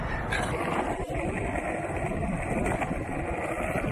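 Street traffic: cars driving past, giving a steady rush of tyre and engine noise.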